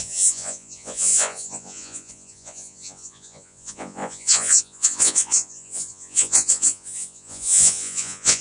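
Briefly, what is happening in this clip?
Water dripping and trickling in a home aquarium.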